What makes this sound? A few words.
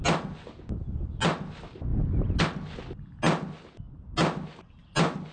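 rifle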